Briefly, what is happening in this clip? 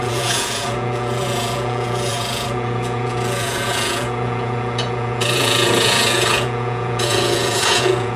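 Central Machinery mini wood lathe running with a steady motor hum while a hand-held turning tool cuts the spinning wooden blank, scraping unevenly as shavings come off.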